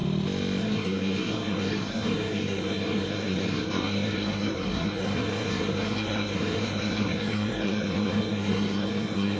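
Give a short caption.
Honda Vario 110 carburettor scooter's single-cylinder four-stroke engine through an AHM racing exhaust, heard while riding: the engine pitch rises and falls again and again as the throttle is opened and eased.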